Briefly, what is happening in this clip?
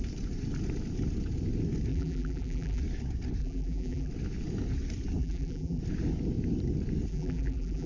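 Mountain bike riding down a dirt trail: a steady low rush of wind on the action camera's microphone and tyre rumble, with scattered small rattles and clicks.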